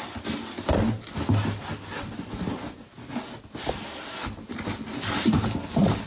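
A package being handled and opened by hand: irregular rustling and scraping, with a few dull thumps, the loudest about half a second in and another near the end.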